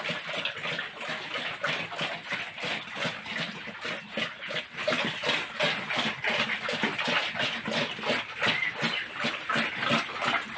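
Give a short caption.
Several pigs eating from a feed trough: fast, continuous chomping and smacking.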